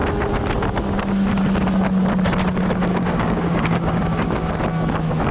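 Outboard motor driving a small fishing boat along at speed, a steady drone whose pitch eases down a little in the last couple of seconds, with wind buffeting the microphone.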